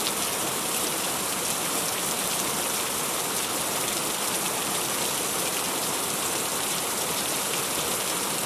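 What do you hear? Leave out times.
Heavy rain falling steadily: an even hiss of many drops splashing on wet surfaces.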